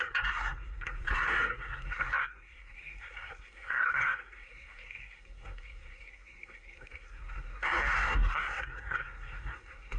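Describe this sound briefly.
Water rushing and splashing along the hull of an RS600 dinghy sailing at speed, with wind buffeting the microphone.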